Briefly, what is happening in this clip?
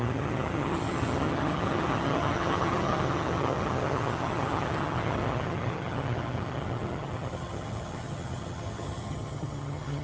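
Diesel engine of a Class 43 HST power car revving as the train pulls away from the platform: a loud, deep, steady engine drone with the coaches rumbling past.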